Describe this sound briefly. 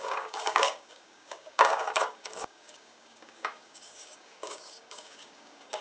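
Scissors cutting through a paper cup, in a run of quick snips with paper rustling, after some scattered rubbing and handling of the stacked paper cups.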